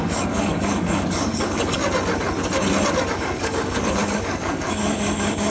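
1956 Ford 800 tractor's gasoline engine cranking on its starter with a fast, even pulse, nearly catching but not starting.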